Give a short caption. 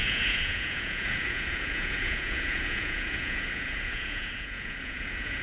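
Skis sliding and hissing over groomed snow on a downhill run, mixed with wind rushing over the camera's microphone.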